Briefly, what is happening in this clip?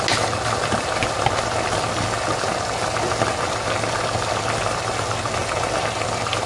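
Eggs and tomato slices sizzling steadily in a frying pan.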